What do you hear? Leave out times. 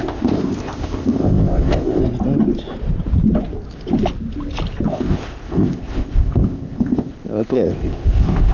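Wind rumbling on the microphone and water lapping against a small boat's hull, with a baitcasting reel being cranked as a hooked catfish is brought in. Brief muttered words come through a few times.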